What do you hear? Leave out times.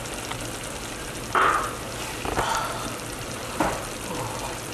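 Pot of potato greens stewed in red palm oil sizzling steadily on a gas stove, with a few brief knocks and clinks.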